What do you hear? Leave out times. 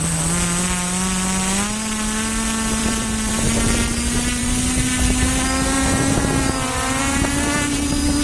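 DJI Flamewheel multirotor's brushless motors and propellers whining, heard from the camera on board.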